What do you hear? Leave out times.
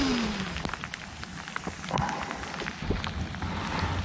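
Fishing rod, reel and line handled in a rain jacket: rustling and scattered small clicks.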